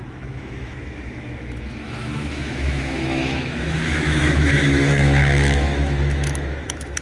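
A motor vehicle driving past on the street. Its engine and tyre noise swell to a peak about five seconds in, then fade. A few light clicks come just before the end.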